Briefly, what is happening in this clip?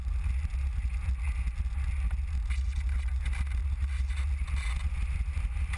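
Steady rumble of wind and road noise from a Mango velomobile rolling along the road, with heavy wind buffeting on the microphone.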